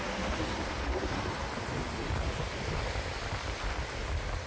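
Wind buffeting the microphone over the steady noise of cars driving past on a wet road.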